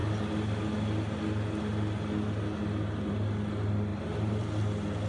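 Grasshopper 325D diesel mower running steadily under load with its Power Vac leaf-collection blower going: a low engine drone that throbs in a slow, even beat, under a steady rush of air from the blower.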